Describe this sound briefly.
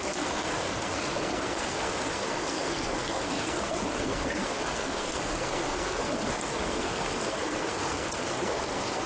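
Steady rain: an even hiss of falling water with many small drop ticks scattered through it.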